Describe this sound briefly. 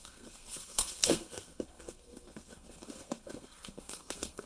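Plastic parcel wrapping being slit with a utility knife and torn open.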